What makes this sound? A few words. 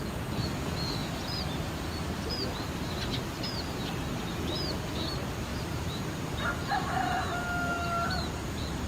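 rooster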